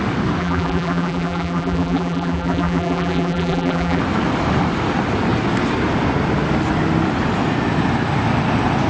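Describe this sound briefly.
Steady city road-traffic noise: a city bus and cars driving past, a continuous rumble with no distinct single event.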